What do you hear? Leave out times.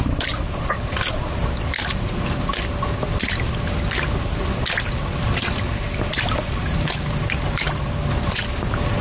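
Water dripping.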